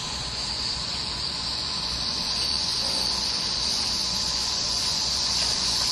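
A loud, steady hissing noise over a low hum, its high hiss slowly rising in pitch as the whole grows slightly louder.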